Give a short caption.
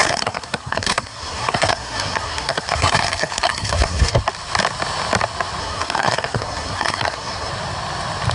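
Hurricane-force wind buffeting the microphone in repeated heavy gusts, with rumbling surges and sharp crackles over a constant rush.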